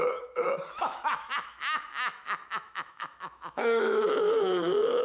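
A man laughing hysterically and uncontrollably: rapid, evenly repeated bursts of laughter, about four or five a second, that about three and a half seconds in turn into a louder, long, wailing drawn-out laugh.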